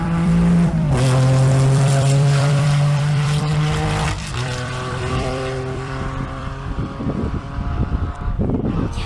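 Historic rally car's engine running loud at high revs, its pitch dropping sharply about half a second in and again about four seconds in. A brief rush of noise near the end.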